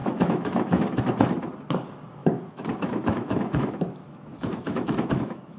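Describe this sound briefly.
Knife rapidly chopping red chillies on a wooden cutting board: quick knocks of the blade on the board in fast runs, broken by short pauses.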